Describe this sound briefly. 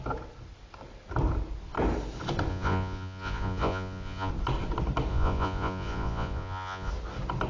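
Hand screwdriver turning the mounting screws of a 20 amp GFCI outlet into a plastic electrical box: repeated scraping and rubbing.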